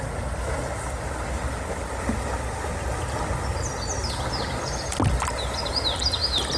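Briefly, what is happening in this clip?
Water sloshing and rushing around a kayak on a fast, muddy creek, with a few sharp knocks against the hull.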